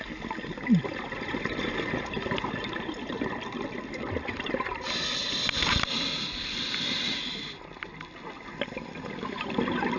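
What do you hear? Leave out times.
Underwater sound of a scuba diver breathing through a regulator: hiss and gurgle.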